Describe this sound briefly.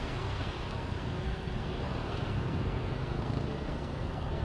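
Motorcycle engine running as the bike moves off from a stop and rides along, with wind rushing over the microphone.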